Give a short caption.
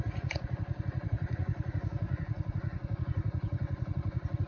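Motorcycle engine idling steadily with a fast, even pulse.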